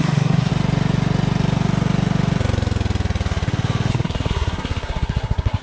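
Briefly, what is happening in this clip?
A Cub Cadet riding mower's engine runs steadily.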